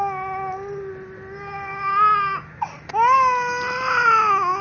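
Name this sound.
child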